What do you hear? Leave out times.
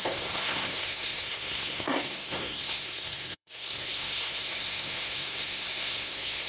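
Onion, tomato and garlic sizzling in oil in a stainless steel pot, with the spoon scraping and tapping the pot in short spells of stirring.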